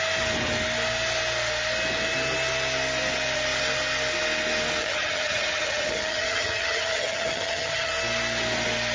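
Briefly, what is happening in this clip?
Electric angle grinder running with a steady whine as its abrasive disc grinds rust and old paint off a steel motorcycle side stand. The pitch wavers slightly as the stand is pressed against the disc.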